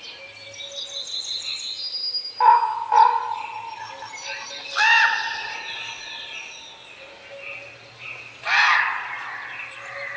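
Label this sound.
crow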